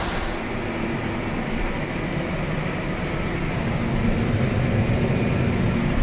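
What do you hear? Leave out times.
Heavy farm machinery running steadily.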